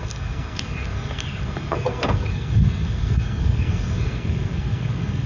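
Light clicks and knocks from a plastic 3D-printed bracket being handled and held up against the car's front valance, with a dull thump a little before the middle. Under them runs wind rumbling on the microphone, with faint bird chirps.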